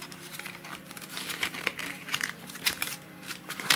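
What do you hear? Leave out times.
Folded paper instruction leaflet being unfolded and handled, giving irregular crinkling and rustling.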